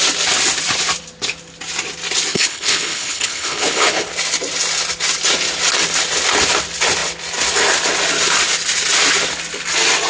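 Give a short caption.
Plastic bubble wrap being handled and pulled off a camera by hand, crinkling and crackling irregularly.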